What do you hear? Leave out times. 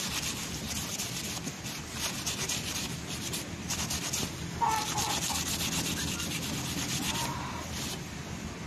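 A freshly quenched steel knife blade being rubbed hard with a cloth in fast back-and-forth strokes, a rasping scrub that cleans the scale off after hardening.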